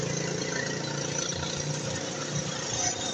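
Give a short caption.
A steady, low engine-like hum over a noisy background, easing off slowly.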